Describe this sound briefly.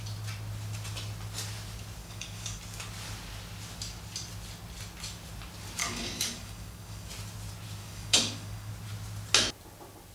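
Metal clinks, taps and clicks as gloved hands work a Makita trim router in the steel mount of a homemade CNC machine, over a steady low hum.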